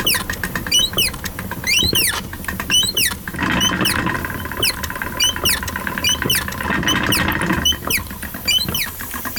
London Borough of Tower Hamlets, Greater London, UK - Rachael's squeaky wheel
Not sure about exact date or time but it was during May 2008 when I visited Rachael in her shop - Prick Your Finger - and recorded both her squeaky ballwinder (for winding balls of yarn) and her spinning wheel. This is the wheel.
5 May 2008, 13:00